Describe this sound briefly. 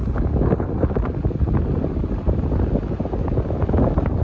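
Wind rushing over the microphone of a camera on a moving vehicle: a steady, low rumbling noise throughout.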